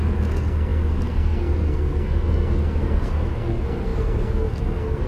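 Steady low outdoor rumble with no distinct events.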